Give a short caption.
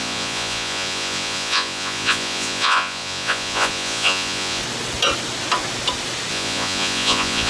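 Irregular light clicks and knocks of hydraulic hoses and their metal coupler fittings being handled and fed through against the tractor's body and valve.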